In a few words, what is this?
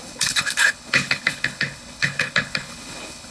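clicks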